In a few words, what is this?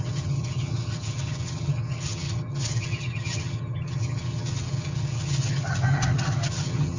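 hum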